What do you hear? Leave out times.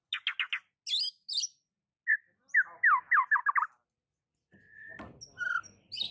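White-rumped shama singing loudly in phrases of quick repeated notes, trills and sharp whistles, with short pauses between phrases.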